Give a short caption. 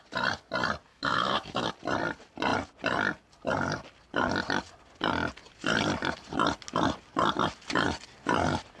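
Animal calls in three runs.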